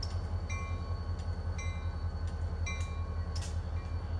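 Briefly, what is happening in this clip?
Diesel locomotive's engine running at low throttle, a steady deep rumble as it creeps forward.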